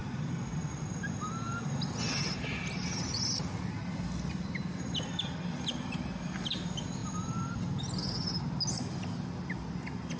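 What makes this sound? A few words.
animal calls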